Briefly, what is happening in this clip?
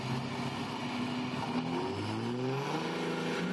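Two diesel pickups, a Cummins-powered Dodge Ram and a Ford Power Stroke, running hard at high revs under heavy load in a chained tug-of-war pull.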